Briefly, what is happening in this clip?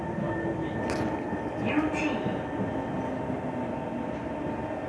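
Interior of a KHI C151 metro train running along the viaduct: a steady rumble of wheels and car body with a held whine.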